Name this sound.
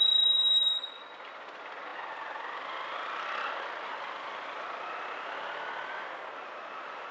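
brakes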